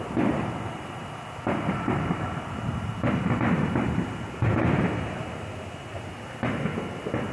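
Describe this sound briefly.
Aerial fireworks bursting in quick succession: a string of booms and sharp cracks with low rumbling between them.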